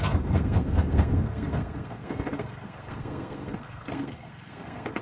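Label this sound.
boat engine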